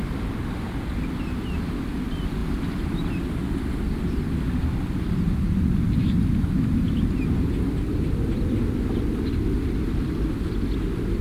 海埔路229巷, Xiangshan Dist., Hsinchu City - On the coast
On the coast, Sound of the waves, Birds sound, Far fighters take off, Binaural recordings, Sony PCM D100+ Soundman OKM II